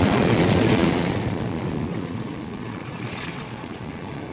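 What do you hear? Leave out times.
Ocean surf.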